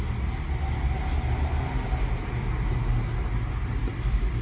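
Steady low background rumble with a faint even hiss, with no distinct events.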